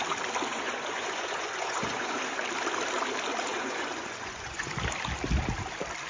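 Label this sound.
stream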